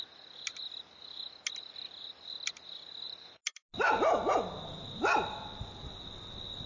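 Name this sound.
crickets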